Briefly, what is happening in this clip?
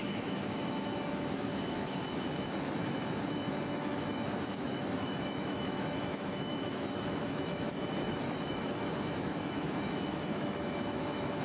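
180-type EPE foam sheet extrusion line running: a steady machine noise with several high, steady whining tones over it.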